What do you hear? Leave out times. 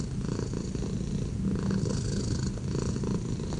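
Domestic cat purring steadily, a low continuous rumble.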